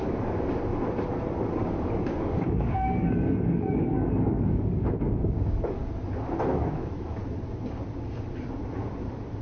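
Running sound heard inside a Kintetsu 1031 series electric train: wheels on the rails, with the tones of its Hitachi GTO-VVVF traction equipment. The level eases down a little about six and a half seconds in.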